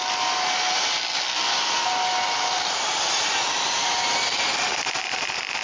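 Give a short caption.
Twin-engine jet airliner's engines running on the runway as a steady rushing hiss with a faint whine, mixed with road traffic passing close by: a coach and motorcycles.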